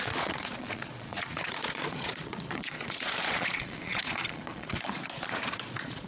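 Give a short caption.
Clear plastic packaging crinkling and crackling in irregular bursts as it is handled and pulled off plastic toy doll-house furniture.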